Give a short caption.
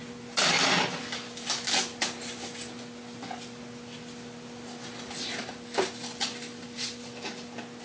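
Steel C-clamps being unscrewed and taken off a glued board, clanking and clinking as they are set down one after another on a wooden workbench.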